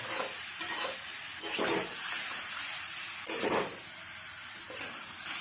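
Marinated chicken frying in a pot with onions and ginger-garlic paste, a steady sizzle. A spatula scrapes against the pot, with sharp strokes near the start, about one and a half seconds in and around three and a half seconds.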